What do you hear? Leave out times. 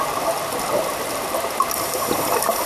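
Scuba diver breathing through a regulator underwater: a hissing inhale.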